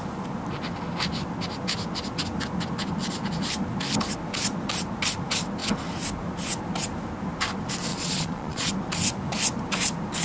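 Flat paintbrush stroking red leather pigment onto the leather toe cap of an Air Jordan 1. It makes a run of short brushing swishes, a few a second, starting about a second in.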